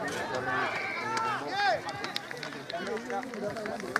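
Several voices overlapping outdoors at a rugby match, players and spectators shouting and calling, louder in the first half, with a few short sharp clicks later on.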